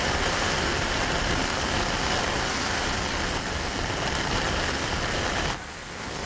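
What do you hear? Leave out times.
Sudden heavy downpour on wet paving stones.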